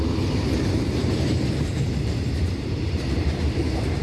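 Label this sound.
freight train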